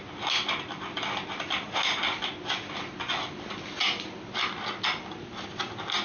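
Irregular light clicks and taps of a metal pressure-washer extension rod and its brass fittings being handled and fitted, with a few sharper clicks about two seconds apart.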